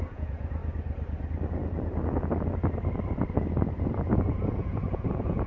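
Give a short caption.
Honda Africa Twin CRF1000L's parallel-twin engine running at low revs as the bike rolls slowly, a steady low hum, with frequent crackles of wind on the microphone.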